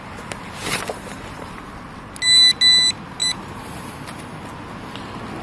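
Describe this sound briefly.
Handheld metal-detecting pinpointer beeping as its probe is worked through a freshly dug hole.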